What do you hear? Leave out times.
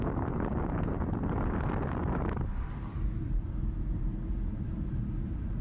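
Wind and road noise inside a moving car.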